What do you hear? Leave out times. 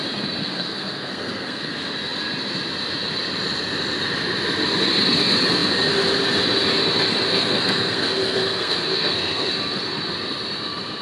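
Freight cars of a manifest train rolling past at track speed: a steady rumble of steel wheels on rail.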